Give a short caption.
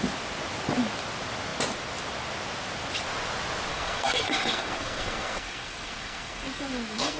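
Steady rushing noise of rain and running stream water.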